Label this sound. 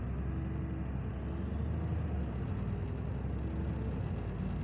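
bus engine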